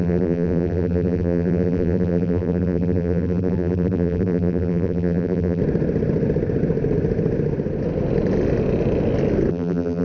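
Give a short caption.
Motor scooter engines running in a group ride, a loud steady drone heard from a scooter-mounted camera.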